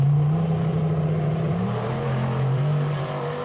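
Twin-turbo LS V8 of a box Chevy Caprice accelerating hard down a drag strip from the launch, its engine note loud and climbing in pitch.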